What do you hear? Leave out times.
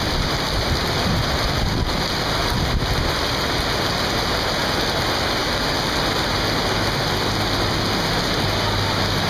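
Heavy rain falling steadily on a flooded street, with the low engine hum of vehicles driving slowly through the floodwater at times.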